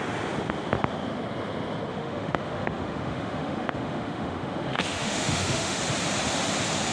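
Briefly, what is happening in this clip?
Fast-flowing canal water rushing and churning through the sluice gates of a barrage, a steady roar of water.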